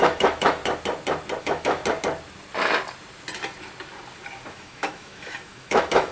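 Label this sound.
skimmer on wok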